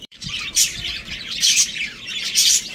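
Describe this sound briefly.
Baby chicks peeping continuously: many short, high cheeps overlapping one another.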